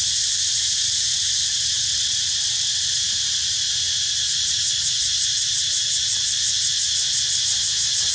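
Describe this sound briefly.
Insect chorus: a steady high-pitched buzz with a fine, rapid pulse, holding even with no break.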